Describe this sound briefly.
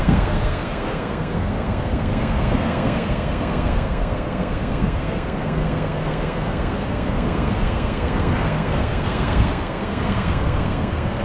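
Ocean surf washing over jetty rocks, a continuous rushing that swells now and then, with wind buffeting the microphone.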